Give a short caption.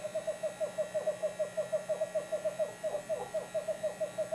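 Screech owl calling.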